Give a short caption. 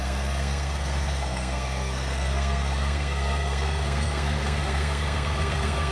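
Heavy diesel machinery engine running steadily, its low note stepping up and down slightly a few times as the machine works.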